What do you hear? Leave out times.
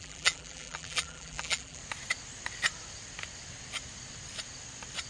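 Cold Steel Bushman fixed-blade knife whittling a point onto a wooden stick.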